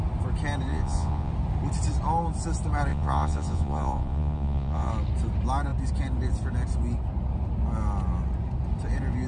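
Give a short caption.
Steady low rumble of a car's engine and road noise heard from inside the cabin, with a voice talking at intervals over it.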